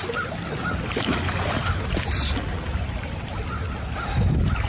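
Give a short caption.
River current flowing past close to the microphone, with wind noise on the mic and a few handling knocks.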